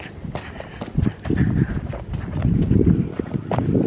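Footsteps on a dirt path, with irregular low thumps and rumble from a handheld camera jostled as it is carried.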